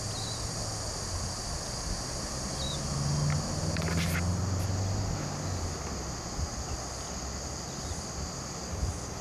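Steady, high-pitched insect chorus that cuts off abruptly near the end. A low drone swells and fades in the middle under it.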